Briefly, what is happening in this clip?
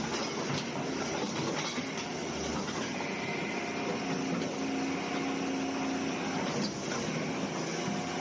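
Caterpillar 320C excavator's six-cylinder diesel engine running steadily under load as the hydraulic boom and arm work, with scattered knocks and clanks from the machine.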